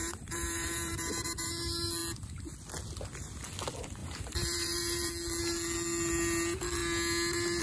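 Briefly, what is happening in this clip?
Steady electric buzz from a backpack electrofishing rig's power unit, sending current through probe poles dipped in the water.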